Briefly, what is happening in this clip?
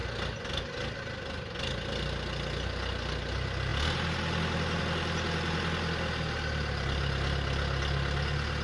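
WZ15-10 backhoe loader's diesel engine running while the rear backhoe arm is worked.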